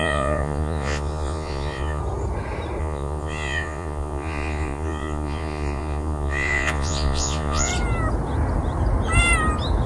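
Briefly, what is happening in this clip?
Feral cat meowing again and again.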